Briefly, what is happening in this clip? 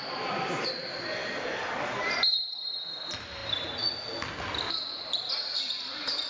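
Basketball being dribbled on a hardwood court, with sneakers squeaking and players and spectators calling out indistinctly, echoing in a large gym.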